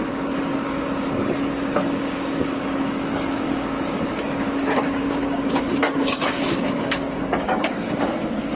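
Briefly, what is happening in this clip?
JCB 3DX backhoe loader digging earth: its diesel engine runs with a steady hum while the bucket scrapes through the soil, with scattered sharp knocks and crunches of clods and stones.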